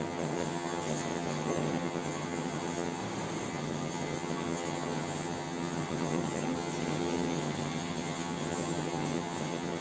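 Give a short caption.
Passion fruit lid-cutting and pulp-separating machine running, its spinning cutter making a steady mechanical whir as fruits are pressed onto it.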